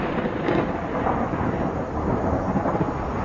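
Thunder rumbling in a lightning storm: a low rolling noise that swells and fades, growing stronger near the end.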